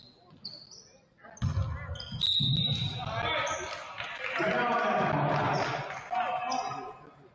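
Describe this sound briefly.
Indoor basketball play on a hardwood court: the ball bouncing, sneakers squeaking in short high chirps, and players' and spectators' voices echoing in the gym.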